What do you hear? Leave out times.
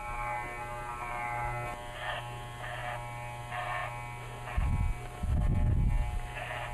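Electric dog clippers buzzing steadily as they shave a dog's thick, heavy fur, the blades getting stopped up with hair.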